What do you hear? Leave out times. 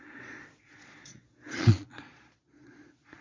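A small dog breathing hard and snuffling close to the microphone in a string of short noisy puffs while chasing an ice cube.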